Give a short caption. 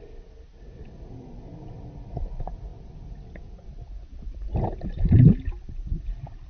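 Underwater noise picked up by a submerged camera during a spearfishing dive.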